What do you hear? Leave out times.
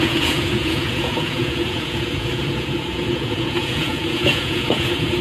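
Shrimp, garlic and ground spice paste sizzling in hot oil in a wok, steady, with a spatula scraping and tapping against the pan now and then.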